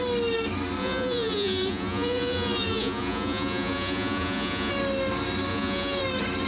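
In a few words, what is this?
rotary tool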